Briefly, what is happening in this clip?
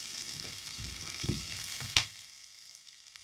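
Sausages sizzling and spitting in a stainless steel frying pan.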